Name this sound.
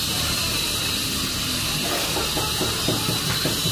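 hiss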